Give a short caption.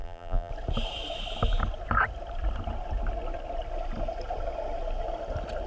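Scuba diver breathing through a regulator underwater: a hiss on each inhalation and a rushing gurgle of exhaled bubbles, about three slow breath cycles, over a steady hum.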